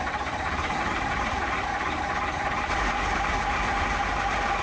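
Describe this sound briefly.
Gardner 6LXB straight-six diesel engine of a 100 kVA generator set starting.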